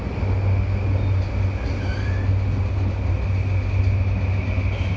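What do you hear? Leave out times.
JR Yamanote Line commuter train running along the track, heard from inside the train at the front.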